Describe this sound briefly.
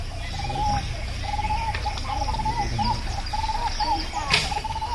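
A bird repeating a short, arched call note in a long, even series.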